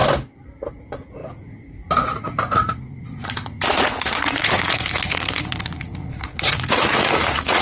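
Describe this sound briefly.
Round metal candy tins and a plastic jar of candy-coated chocolates handled by hand: a run of sharp clicks and knocks from tin lids and the jar.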